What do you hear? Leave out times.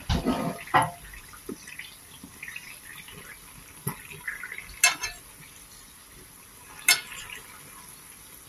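Stuffed vegetable pastries deep-frying in hot oil, a steady sizzle.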